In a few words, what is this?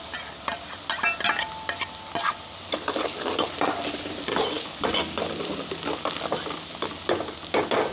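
frying food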